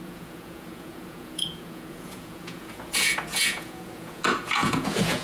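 Workbench handling noises as the soldering iron is taken away from the board: a small click, a couple of short scrapes, then a sharp clack about halfway through with some rattling after, over a faint steady hum.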